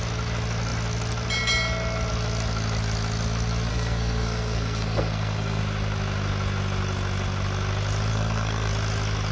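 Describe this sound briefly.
Diesel tractor engine running steadily under load.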